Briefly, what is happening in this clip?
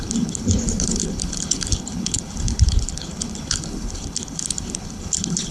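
Light, irregular ticking and patter of falling snow striking the camera and the snowy ground.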